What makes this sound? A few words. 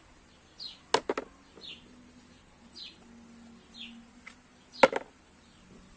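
fruit pits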